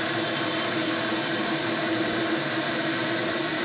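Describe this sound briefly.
Angle grinder grinding 10 mm steel engine beds: a steady motor whine with grinding noise from disc on metal.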